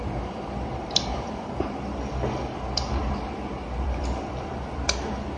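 A metal spoon clicking faintly against a ceramic mug while eating, a handful of short sharp clicks about a second apart over quiet room tone.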